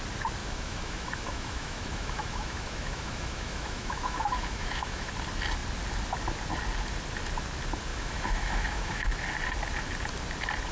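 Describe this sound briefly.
Creek water heard underwater through a submerged camera: a faint steady wash with scattered clicks and ticks.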